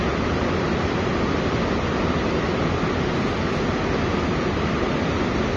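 Steady, even hiss with no other sound: the recording's constant background noise.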